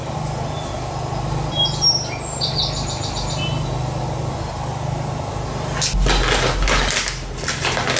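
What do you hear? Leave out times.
Clear plastic packaging bags crinkling and rustling as they are handled, in several bursts of crackling with quieter gaps between.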